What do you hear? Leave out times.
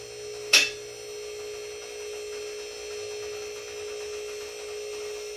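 The electric hydraulic power unit of a MaxJax M6K two-post lift runs with a steady humming whine while raising a pickup truck.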